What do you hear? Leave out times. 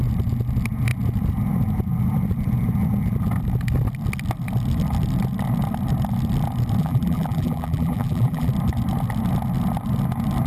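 Steady, heavy wind rumble on a GoPro's microphone as it rides with a road bicycle at racing speed in a bunch.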